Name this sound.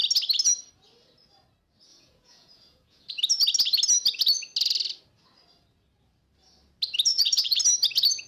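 finch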